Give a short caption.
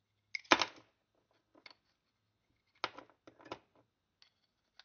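Metal parts of a 1930s Syntron electric hammer handled and fitted together on a workbench: scattered clinks, knocks and scrapes.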